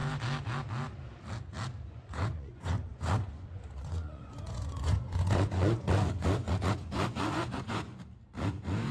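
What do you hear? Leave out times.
Lifted mud truck's engine revving hard again and again, its pitch climbing and dropping in quick surges as it spins its big tires through the dirt.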